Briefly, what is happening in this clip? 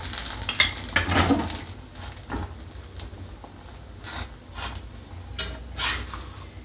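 Poli frying in oil on a dosa tawa, a low sizzle throughout.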